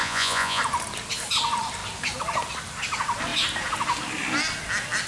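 Birds calling over and over in short, rapid chattering notes, with a low steady background noise.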